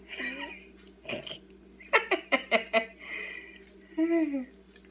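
A woman's throaty, wordless vocal sounds: a quick run of short bursts about two seconds in, then a longer pitched sound that rises and falls near the end.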